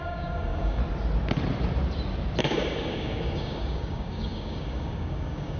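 The echo of a shout dies away in a large hall, then boots strike a hard tiled floor as a marcher walks off: two sharp heel strikes about a second apart, over a steady low rumble.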